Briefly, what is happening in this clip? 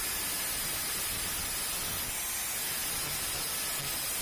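Electric angle grinder with a thin cutting disc running at speed and cutting through a small hand-held metal engine part, a steady loud hiss.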